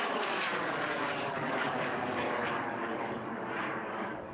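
Aerotech M1419 high-power rocket motor burning as the rocket climbs away: a loud, steady roar with a falling, sweeping tone running through it, fading slowly and dropping off more near the end.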